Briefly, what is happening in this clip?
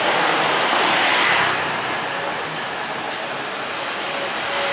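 Street traffic: cars and motorbikes passing close by, each swelling and fading.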